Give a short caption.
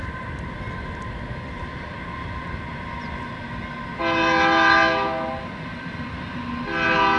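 Train horn sounding four blasts, long, long, short, long, over the steady low rumble of the train.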